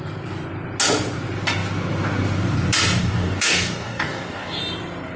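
Four sharp clacks of kitchen work, irregularly spaced, over a low steady hum.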